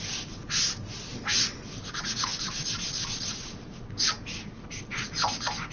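Broad felt-tip marker scratching across paper in a series of short back-and-forth strokes, shading an area solid black; the strokes come quickest in the middle.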